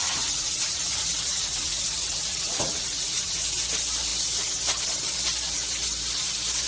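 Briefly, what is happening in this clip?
Food sizzling steadily in a hot frying pan.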